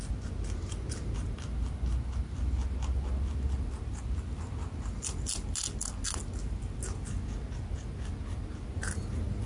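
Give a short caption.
A lop-eared rabbit chewing a crisp green stalk.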